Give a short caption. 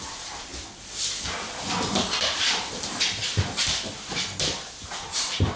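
Two dogs play-fighting: whining and play-growling, with scuffling on a wooden floor and a few thumps.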